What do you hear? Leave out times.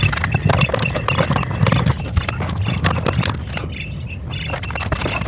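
Irregular small clicks, taps and knocks of hands working on a plastic breaker enclosure and its wiring.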